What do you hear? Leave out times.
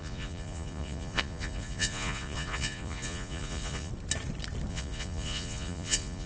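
Camp cookware and utensils clinking and knocking together.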